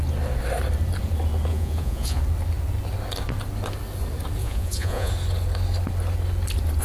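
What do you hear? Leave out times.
A person chewing and eating close to the microphone: scattered short crunches and wet mouth clicks over a steady low hum.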